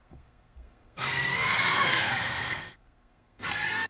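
A long, loud screeching monster cry lasting about two seconds, its pitch wavering up and down, followed near the end by a second, shorter screech. A few faint clicks from the toys being handled come before it.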